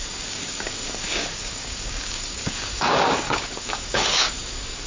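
Insects chirring steadily at a high pitch, with a sharp clatter a little under three seconds in and another about a second later.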